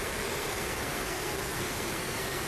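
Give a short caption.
Electric-powered FPV aircraft in steady cruise: motor and propeller running with wind noise and a heavy, constant hiss, heard through the onboard camera's microphone over the analog video link. A steady low hum sits under the hiss throughout.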